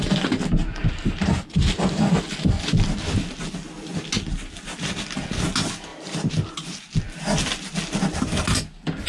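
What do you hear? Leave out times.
Irregular rustling, scraping and light knocks from a hand and arm working through an opening in a travel trailer's ceiling, feeling around the cavity between ceiling and roof where the insulation goes.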